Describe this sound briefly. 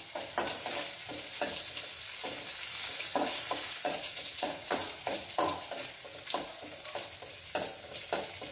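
Sliced shallots and dried red chillies sizzling steadily in hot coconut oil with mustard seeds in a metal kadai, the tempering for a curry.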